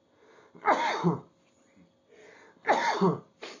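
A man coughing twice into his cupped hands, the two loud coughs about two seconds apart.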